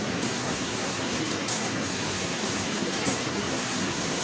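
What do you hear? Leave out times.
CNC laser cutting machine cutting a pattern of holes in steel sheet: a steady hiss and machine hum.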